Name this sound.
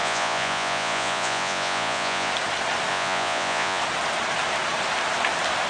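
rain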